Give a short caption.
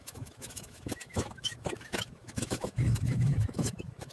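Metalwork at a steel bench.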